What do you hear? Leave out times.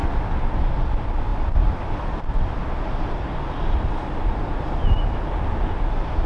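Airbus A321neo's two CFM LEAP-1A turbofans on final approach: a steady jet whine and rush that grows steadily louder as the aircraft comes closer.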